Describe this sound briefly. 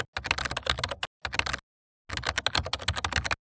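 Computer keyboard typing: five quick runs of keystrokes with short pauses between them.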